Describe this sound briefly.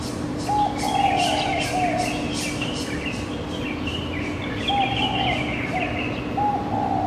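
Morning birdsong.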